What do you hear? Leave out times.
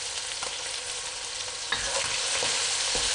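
Chicken pieces sizzling in a seasoned steel wok while a wooden spatula stirs them, scraping and knocking against the pan now and then.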